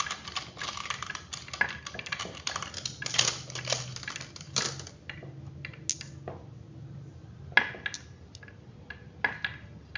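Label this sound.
marble run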